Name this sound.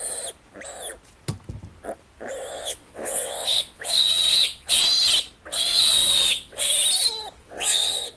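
pig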